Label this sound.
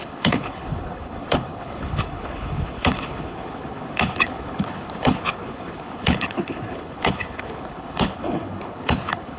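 pickaxe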